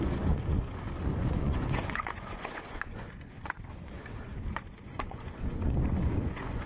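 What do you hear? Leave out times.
Mountain bike ridden fast down a dirt trail: wind rushing on the microphone, tyres on loose dirt, and the bike rattling and knocking over bumps. It eases off briefly a few times.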